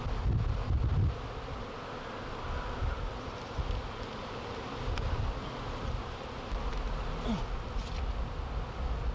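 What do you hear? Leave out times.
A large honey bee colony buzzing loudly, thousands of bees stirred up around their comb in a freshly split-open tree limb. Irregular bursts of low rumble come and go under the buzz.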